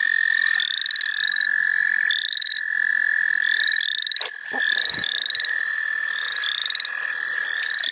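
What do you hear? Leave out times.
Spring chorus of frogs and toads calling: a long, unbroken high trill, typical of American toads.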